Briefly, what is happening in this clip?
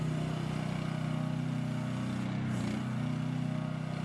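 AGT Industrial H12R mini excavator's small engine running steadily, its pitch wavering slightly as the hydraulic boom, arm and bucket are worked.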